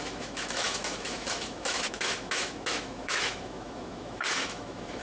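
A clear plastic bag crinkling and snapping as it is shaken out over a steel mixing bowl: a handful of sharp crackles, clustered between about one and a half and four seconds in.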